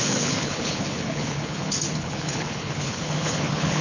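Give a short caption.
Purple papery bulbs being picked from a plastic basket and set into a stainless-steel wire rack: light rustling of dry skins with about four sharp clicks as bulbs knock against the wire and each other, over a steady hiss.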